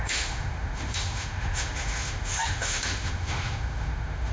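A 1-inch square aluminium tube being loaded into a tube bender's die and clamp: three sharp metal knocks and a brief scrape as it is seated, over a steady low hum.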